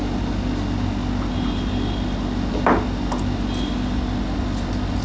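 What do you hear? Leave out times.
Grooming shears snipping through a Maltese's leg fur in quick runs of small crisp clicks, over a steady low hum.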